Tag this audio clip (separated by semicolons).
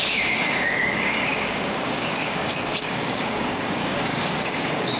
ambiance; field-recording; ambient; birdsong; bird; birds; ambience; nature; spring